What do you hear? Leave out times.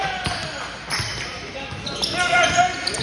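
A basketball game on a hardwood gym floor: a ball bounces amid many players' and spectators' voices that echo in a large hall.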